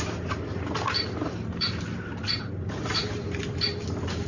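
Packaging being unwrapped by hand: soft rustling with light, sharp clicks, about three every two seconds, over a low room hum.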